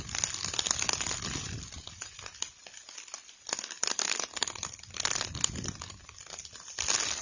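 Irregular rustling and crackling, with a lull about two and a half seconds in.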